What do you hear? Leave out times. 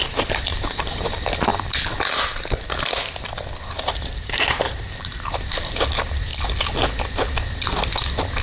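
Close-miked chewing and biting of crisp papad.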